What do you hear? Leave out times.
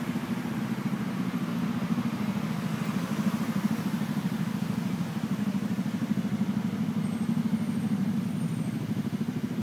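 Big Suzuki Skywave scooters' engines running at low speed close by, a steady low drone with a fine even pulse.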